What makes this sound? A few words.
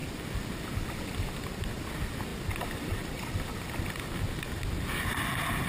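fish splash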